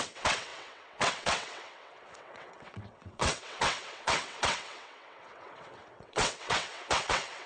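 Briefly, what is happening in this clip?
Rapid pistol fire on a practical-shooting stage: quick strings of two to four shots fired in fast succession.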